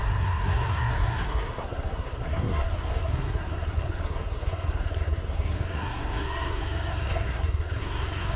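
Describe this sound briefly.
Motorcycle on the move, its engine running steadily under heavy wind rumble on the microphone.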